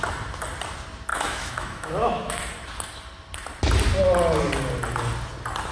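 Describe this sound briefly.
Table tennis rallies: the ball clicks sharply off the bats and the table in quick exchanges, point after point. Short bursts of voices come between the rallies.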